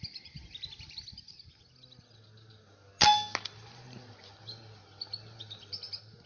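A single sharp air rifle shot about three seconds in, with a short metallic ring after it, over the quiet high chirping of birds.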